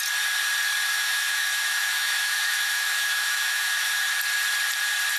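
Floured chunks of beaver meat sizzling in smoking-hot oil in a wide aluminium pan: a loud, even hiss, with a thin steady high whine running through it.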